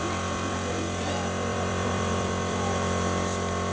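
LNER 458 miniature steam locomotive steaming in the sidings: a loud, steady rush of escaping steam with a steady hum underneath.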